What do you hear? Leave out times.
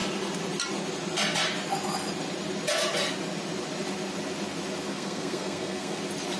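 Water being poured glass by glass into a steel pot of hot chicken masala: a steady sizzling hiss, with clusters of sharp clinks as the glass knocks against the pot.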